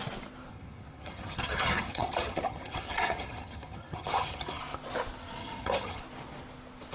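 Cardboard box flaps being opened and a boxed soldering station lifted out of its foam insert: irregular rustling and scraping of cardboard and foam, with a sharp tap about two and a half seconds in.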